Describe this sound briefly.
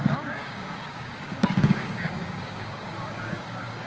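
A goalkeeper kicks and volleys a football hard, one ball after another, each strike a sharp thump.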